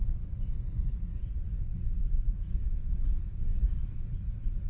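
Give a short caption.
Cabin of a moving passenger train: a steady deep running rumble, with a faint constant hum above it.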